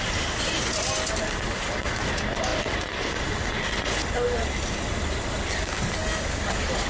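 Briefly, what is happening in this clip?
Steady outdoor background noise with a low rumble, faint distant voices now and then, and a few light clicks.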